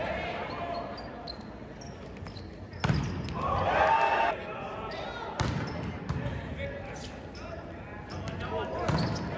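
A volleyball being struck hard during play, sharp slaps of serves and attacks echoing in a large hall, about four hits in all. Voices of players and spectators shout and cheer after the hit about three seconds in.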